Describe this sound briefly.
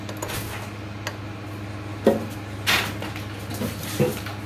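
5/16 open-end wrench clinking against the blade-clamp nuts and steel cutterhead of a Delta 22-540 portable planer as the nuts are tightened in turn.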